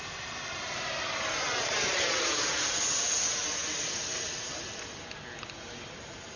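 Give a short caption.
Electric ducted fan of a Freewing F-104 RC jet whining as it powers up for the takeoff run and climbs out.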